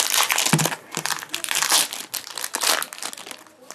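Foil wrapper of a Pokémon Hidden Fates booster pack crinkling in the hands as the pack is opened, loudest over the first two seconds and again briefly near the three-second mark, thinning out near the end.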